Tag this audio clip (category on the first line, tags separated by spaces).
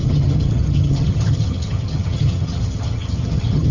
Sound effects > Natural elements and explosions
bolt lightning lightning-bolt rain rainstorm storm thunder thunderstorm weather